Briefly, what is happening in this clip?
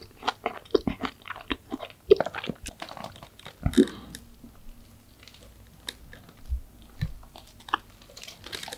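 Close-miked ASMR eating sounds: crisp bites and crunchy chewing of McDonald's desserts.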